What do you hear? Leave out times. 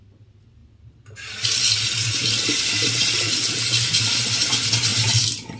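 A few faint scraping strokes of a four-blade razor on lathered stubble.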